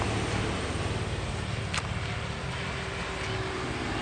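An engine running steadily at low revs, with a single sharp click about two seconds in.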